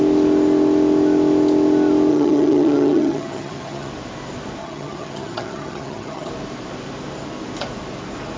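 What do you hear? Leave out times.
Upright MRI scanner's gradient coils sounding during a sagittal T2-weighted imaging sequence.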